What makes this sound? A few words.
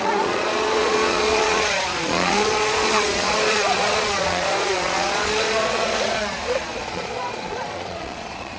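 chainsaw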